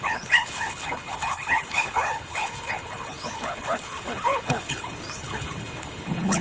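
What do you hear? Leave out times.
A litter of young puppies whimpering and squeaking as they crowd together to eat.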